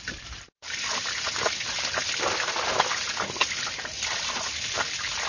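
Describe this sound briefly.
Water trickling and splashing with many small clicks. Several short clips are cut together, so louder splashing stretches alternate with quieter ones, each starting and stopping abruptly.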